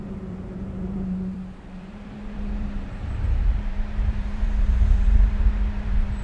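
be quiet! SilentWings 135 mm fan on a Dark Rock Pro 3 CPU cooler running at full speed, about 1700 RPM, heard close up on a microphone: a steady low hum, with a deeper rumble that grows louder from about halfway through.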